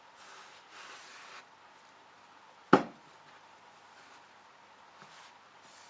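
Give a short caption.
Hands kneading and shaping bread dough on a floured countertop: soft rubbing and pressing.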